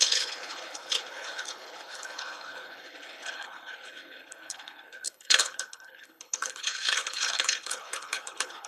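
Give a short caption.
Marbles rolling around the plastic funnel bowls of a toy marble run, a steady rolling rattle with a ringing hum and sharp clicks as they knock together and drop through the chutes.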